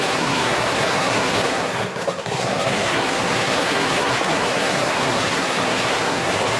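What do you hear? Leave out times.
Dense, unbroken crackle of a massive firecracker barrage, long strings of firecrackers going off together in the street.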